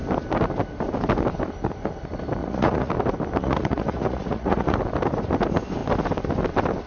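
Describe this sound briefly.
Inside the cab of an EMD SD40-2 diesel-electric locomotive on the move: its 16-cylinder 645 diesel engine running under a steady mix of wheel and track noise, with frequent irregular clicks and knocks as the wheels pass over rail joints and a switch. Wind through the open cab windows buffets the microphone.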